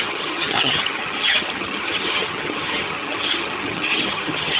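Wooden spatula stirring a crumbly mixture of steamed moong dal, grated coconut and sugar in a stainless steel bowl. About six short, soft scraping strokes come at uneven intervals.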